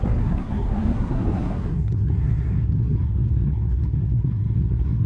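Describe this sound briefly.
Honda VFR800F's V4 engine running steadily under way.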